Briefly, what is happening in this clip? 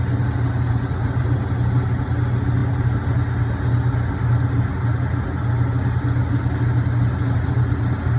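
Home-built magnet-coupled flywheel machine with a heavy crankshaft, driven by a small 12 V electric motor, running steadily: a steady low hum with a faint high-pitched whine over it.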